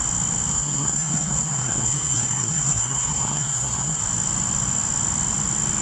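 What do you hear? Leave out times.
Steady, high-pitched insect chorus of crickets, with a low hum underneath.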